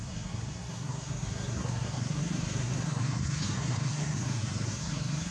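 Low engine rumble that grows louder about one and a half seconds in and then holds steady.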